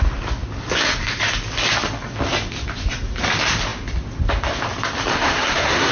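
Crinkling and rustling of a pink gift pouch's packaging as it is pulled and pried open by hand, the opening stuck shut with double-sided tape. It comes as irregular crackles and scrapes of differing strength.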